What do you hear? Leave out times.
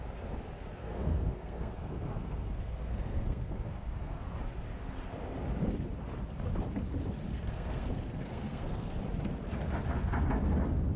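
Log flume boat riding along its water trough: a steady rushing of flowing water and a low rumble, with wind buffeting the microphone.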